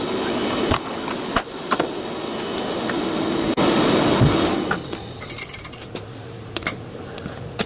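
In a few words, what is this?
steam locomotive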